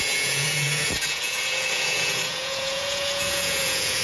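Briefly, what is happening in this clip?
Handheld angle grinder running and cutting into the hub at the bottom of a top-load washing machine's drum.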